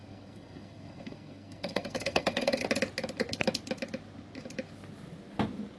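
A quick run of small plastic clicks and taps for about two seconds as a syringe is filled from a bottle, then a few more clicks and a single knock near the end.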